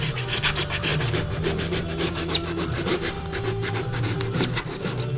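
Cured expanding spray foam being shaved and rasped down by hand inside a kayak's stern hatch: quick, irregular scraping strokes, many to the second.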